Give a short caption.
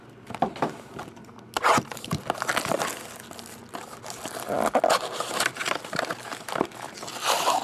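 Plastic shrink-wrap crinkling and tearing as sealed boxes of baseball cards are unwrapped and opened, with cardboard and foil card packs handled; irregular rustles and sharp crackles throughout.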